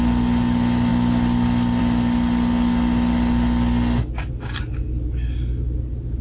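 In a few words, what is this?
electrical hum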